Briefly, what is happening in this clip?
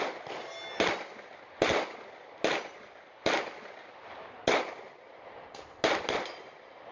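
Gunfire from several shooters at a busy shooting range.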